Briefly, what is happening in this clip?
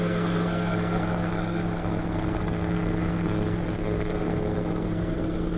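Flexwing microlight's engine and pusher propeller opening up to full power for take-off.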